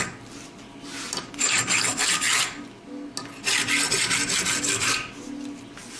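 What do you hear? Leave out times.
Hand file rasping back and forth across the crimped end of a Gaggia Classic steam valve, filing off the factory crimp to release the brass spindle.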